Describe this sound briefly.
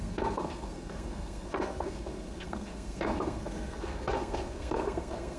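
Tennis rally.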